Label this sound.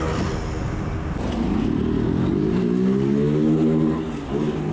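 motorcycle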